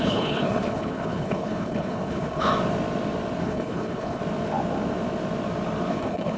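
Truck engine idling with a steady hum, a short faint sound rising over it about two and a half seconds in.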